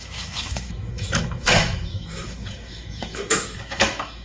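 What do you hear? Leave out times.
A metal-framed glass door being handled.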